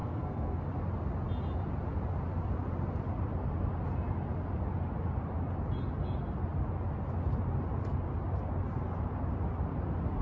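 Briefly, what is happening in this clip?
Steady low outdoor rumble with a few faint, short high chirps now and then.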